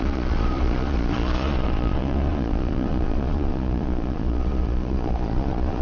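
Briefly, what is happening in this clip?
Overhead bridge cranes travelling along their runway rails.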